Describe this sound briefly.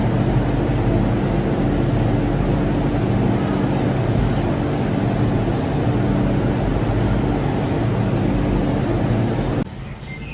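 Steady room hum.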